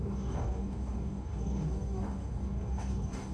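Interior running noise of a Hokuriku Shinkansen bullet train slowing into a station: a steady low rumble with a constant hum and a few faint ticks from the running gear.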